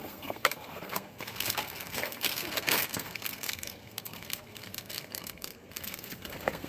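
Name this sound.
packaging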